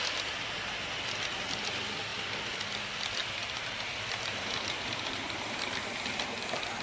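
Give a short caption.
H0-scale model electric multiple-unit train running along the track, a steady whirring rolling noise with faint scattered clicks from the wheels on the rails.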